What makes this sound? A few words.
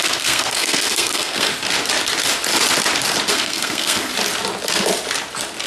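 wrapping paper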